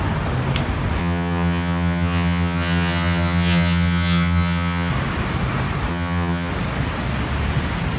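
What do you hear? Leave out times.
Steady road traffic noise from passing cars.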